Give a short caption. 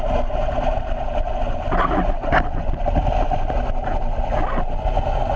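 Underwater sound of being towed through the sea: water rushing over the camera with a steady mid-pitched drone of a boat engine heard through the water, and scattered clicks and knocks throughout.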